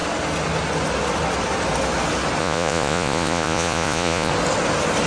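Continuous splashing and churning water from two swimmers kicking and stroking front crawl. A steady low hum runs underneath.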